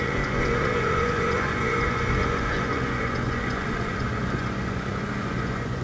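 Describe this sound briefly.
Yamaha RX100's two-stroke single-cylinder engine running steadily while the motorcycle is ridden along a dirt trail.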